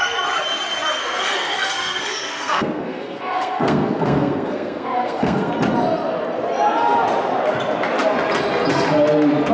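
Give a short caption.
Basketball game sound in an indoor arena: the ball bouncing on the court amid voices and hall noise.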